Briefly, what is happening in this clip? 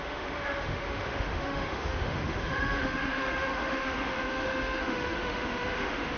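EP2D electric multiple unit passing, a steady rumble with a whine of several steady tones on top.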